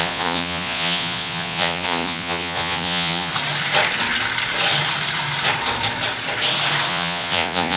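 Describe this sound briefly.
Water pouring and splashing through plastic baskets as soaked soybeans are rinsed and drained, with many small clicks of the beans tumbling.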